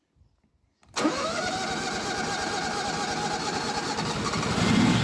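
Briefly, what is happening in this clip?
Countax ride-on mower engine being started.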